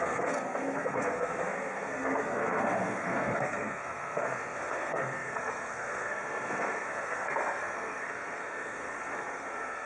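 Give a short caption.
Passenger coaches of a steam-hauled train rolling past, their wheels clicking over the rail joints under a steady hiss of steam.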